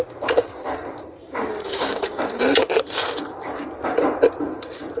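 Handling noise from small objects being worked by hand: scattered light knocks and scraping, with one sharp click about two and a half seconds in.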